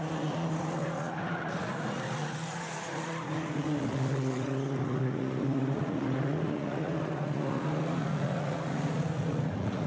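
Several banger racing cars' engines running hard together, their pitches rising and falling as the cars race round an oval circuit, growing louder over the last few seconds.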